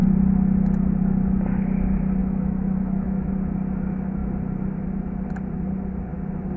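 Steady low hum with a rumbling background noise that slowly fades, and a few faint mouse clicks.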